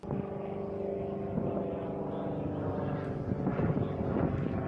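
A steady engine drone, with wind buffeting the microphone that grows stronger in the second half.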